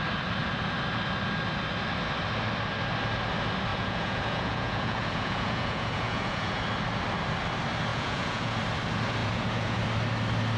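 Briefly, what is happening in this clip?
Boeing 777 freighter's GE90 turbofan engines running at taxi power: a steady jet whine with thin high tones.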